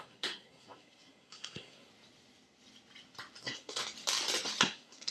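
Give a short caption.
Scissors snipping through paper in a string of irregular cuts.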